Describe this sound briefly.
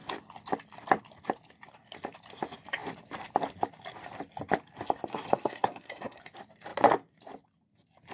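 Dog eating a meal of chicken, rice, cabbage and apple from a bowl: a quick, irregular run of wet chewing and smacking clicks.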